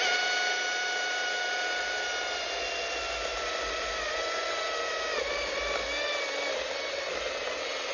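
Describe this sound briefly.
Husqvarna T540iXP battery chainsaw on a 4.2 Ah battery, eco mode off for full power, cutting through a dense, seasoned holm oak log.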